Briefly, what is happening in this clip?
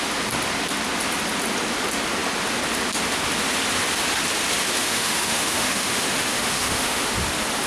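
Steady rain falling on wet pavement and parked cars, with scattered sharp drip ticks.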